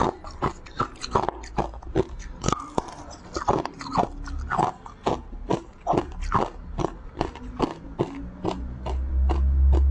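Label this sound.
ice crunching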